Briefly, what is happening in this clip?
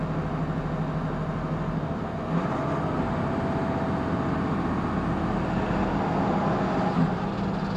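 Inside a semi-truck cab at highway speed: steady diesel engine hum with road and tyre noise.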